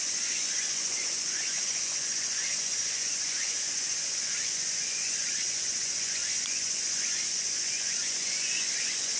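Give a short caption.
Steady, high-pitched chorus of insects, unbroken throughout.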